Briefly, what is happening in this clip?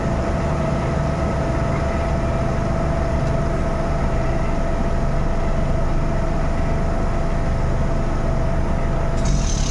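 Drilling rig machinery running steadily.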